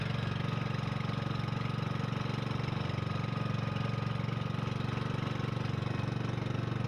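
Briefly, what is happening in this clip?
Engine of a motorized outrigger fishing boat running steadily at cruising speed, a constant loud low drone with no change in pace.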